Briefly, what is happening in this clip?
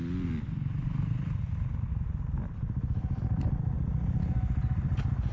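Dirt bike engine running under load.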